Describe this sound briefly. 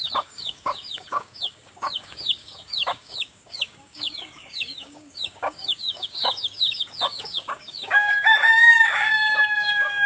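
Chickens clucking and chirping without a break.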